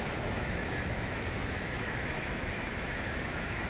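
Tokaido Shinkansen bullet train passing at speed on a viaduct: a steady rushing noise with a faint high whine.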